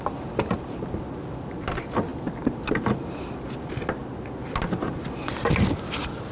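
Hose clamp pliers working a spring hose clamp onto a rubber heater hose: scattered light metal clicks and scrapes, with the loudest clacks about five seconds in.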